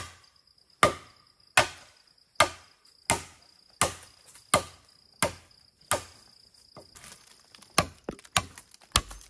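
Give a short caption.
Repeated chopping strikes of a blade into bamboo.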